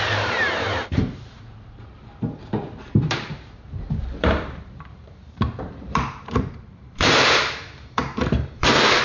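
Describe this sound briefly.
A drill drives a Tapcon masonry screw through the wooden sole plate into the concrete.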